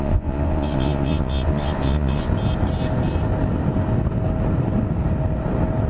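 Motorcycle riding on the highway: loud wind and road rumble on the rider's microphone with a steady engine whine. A quick run of short high beeps, about four a second, runs from about half a second in to about three seconds in.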